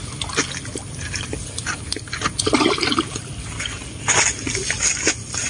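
Water splashing and trickling irregularly as a fishing net is hauled through shallow water, with a few sharper splashes, the loudest about three seconds in.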